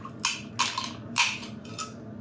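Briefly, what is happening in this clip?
Hazelnuts being cracked open by hand with a small nut opener: an irregular string of sharp cracks and clicks, about a dozen, some with a short ringing tone.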